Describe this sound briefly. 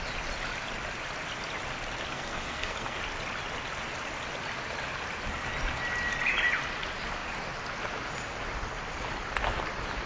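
Steady rushing of flowing water, like a small stream.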